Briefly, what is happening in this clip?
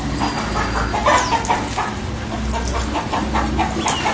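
Chickens clucking in quick runs of short notes, with a few high bird chirps.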